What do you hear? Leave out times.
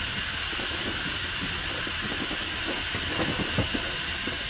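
Air hissing steadily out of a vinyl inflatable's open valve as it is pressed flat to deflate it, with a few faint brief taps now and then.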